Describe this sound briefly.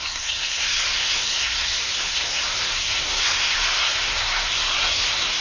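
Fish frying in hot oil.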